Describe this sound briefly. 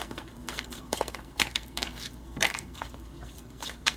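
Tarot cards being handled between readings: irregular light snaps, taps and rustling of the cards.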